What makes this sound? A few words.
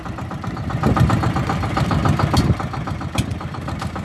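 boat engine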